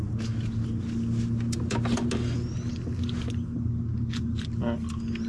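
A steady low electric hum from a small motor on a fishing boat, with scattered sharp clicks and knocks from handling as a pike is put into the live well.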